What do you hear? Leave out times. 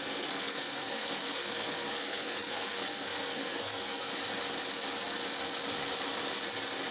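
Milling machine running, its spindle turning the cutter as it mills a helical worm thread into a blank turned by a geared dividing head. A steady machine hum and cutting noise with a constant whine.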